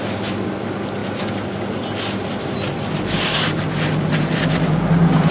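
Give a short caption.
Cloth rag rubbing over the aluminium crankcase of a 1958 Harley-Davidson Sportster engine in short, irregular wiping strokes, over a steady low hum.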